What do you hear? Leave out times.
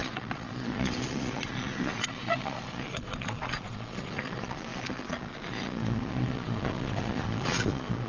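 Scattered clicks and metallic knocks of parts being handled at a Follett ice machine's auger bearing housing and shaft.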